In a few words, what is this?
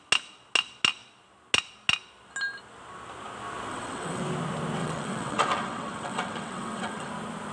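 hammer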